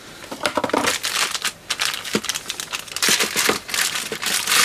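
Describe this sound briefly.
Packaging being unwrapped by hand: a small cardboard box opened and a clear plastic bag crinkling as a battery test jig is pulled out of it, in irregular rustles and clicks.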